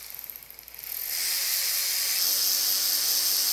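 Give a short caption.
Hercules HD033B 12-volt cordless 3/8-inch ratchet with a brushed motor, running with no load at full trigger.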